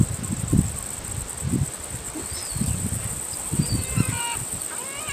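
Gulls calling: a few short calls from about two and a half seconds in, then a quick run of yelping calls near the end. Under them, low gusts of wind on the microphone and a steady high hiss.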